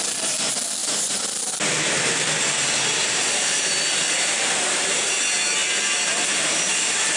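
Electric arc welding: a crackling, spattering arc that changes abruptly about one and a half seconds in to a steady, dense hiss.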